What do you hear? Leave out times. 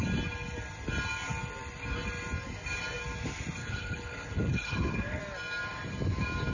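Frisco 1630 2-10-0 steam locomotive moving slowly with a steady low rumble and hum.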